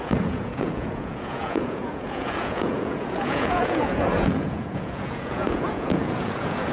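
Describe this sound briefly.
An aerial fireworks display going off overhead: a string of sharp, irregular bangs, several loud single reports, with a few short whistles among them.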